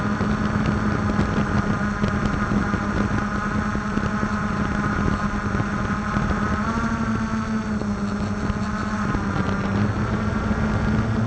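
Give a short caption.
The brushless motors and propellers of a DJI F450 quadcopter hum steadily in flight, recorded from a camera on the frame.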